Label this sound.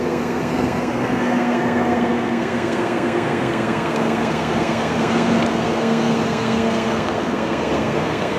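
vehicle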